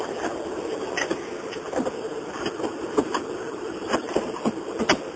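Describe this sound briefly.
Steady car cabin noise while driving, the road and engine sound heard through a mobile phone's microphone, with scattered light knocks and rattles.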